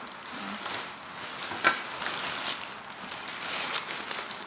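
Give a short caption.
Plastic courier bag crinkling and crackling as it is cut open with scissors and pulled apart by hand, with irregular sharp clicks and rustles.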